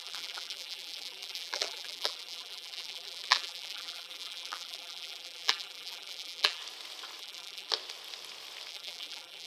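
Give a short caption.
Sawara (Spanish mackerel) fillets sizzling in oil in a frying pan.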